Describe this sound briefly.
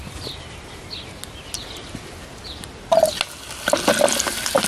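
Diced potatoes sizzling as they fry in oil in a pan on a wood-burning camp stove.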